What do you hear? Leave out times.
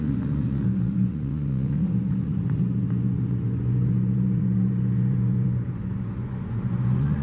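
Motorcycle engines on the road beside the track: a rumbling mix of motorbikes going by.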